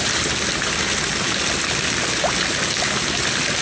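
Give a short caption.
Shallow water trickling steadily over stones and plants, with a few small splashes and ticks as boots wade and hands pick greens in it.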